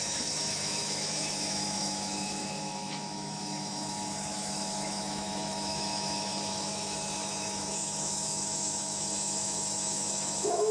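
Floating fish feed pellet extruder running with its electric motor: a steady mechanical drone with a constant hum and a high whine.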